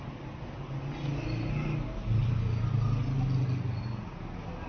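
City street traffic, with one motor vehicle's engine passing close: a low hum that swells suddenly a little over two seconds in, holds for a couple of seconds, then fades away.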